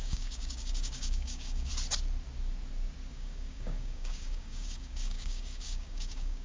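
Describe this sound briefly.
Wet watercolour brush rubbing and scratching across paper in groups of strokes as a wash is laid down, over a steady low hum.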